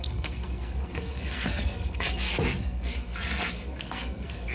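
Rustling and light clicks of a fishing rod and reel being handled, with one sharper knock about two and a half seconds in.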